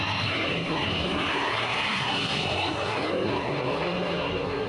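Two drag cars, a Dodge Challenger SRT Demon and a vintage muscle car, launching off the line and accelerating hard down the strip. The engines rise in pitch through the gears, with drops at shifts about two seconds in and again just past three seconds.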